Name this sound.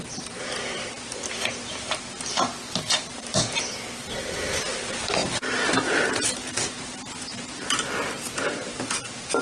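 record changer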